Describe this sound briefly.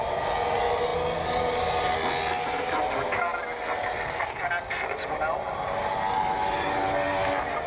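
Formula 1 cars' engines running on the circuit, a high engine note rising and falling in pitch as cars pass, over a steady rumble.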